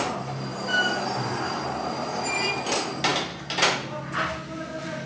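Electric pottery kiln's hinged metal lid shutting with a clank, then several metal clanks and short squeaks as its latch is fastened; the loudest clank comes near the end. A steady low hum runs underneath.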